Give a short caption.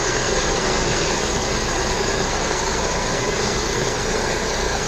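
VW Vento 1.6 petrol four-cylinder engine running in the open engine bay.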